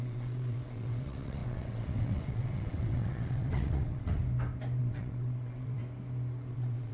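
Poma-Otis Hovair people mover car heard from inside the cabin: a steady low hum and rumble of the car running, with several sharp clicks and knocks about three and a half to four and a half seconds in and again near the end.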